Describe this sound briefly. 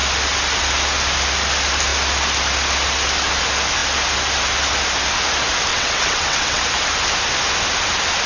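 Steady rain falling on grass, an even hiss with fine drop ticks.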